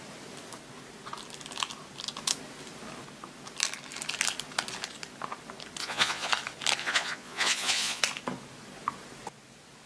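Thin clear plastic film wrapper crinkling and crackling as hands handle it and peel it back, in an irregular run of crackles that gets louder and busier midway and stops about a second before the end.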